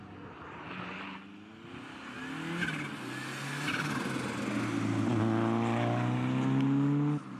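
Rally car engine coming closer under hard acceleration, its revs climbing and falling back with each gear change and growing louder. Near the end the sound drops off abruptly and a quieter car engine carries on.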